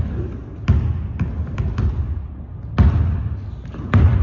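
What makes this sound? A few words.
basketball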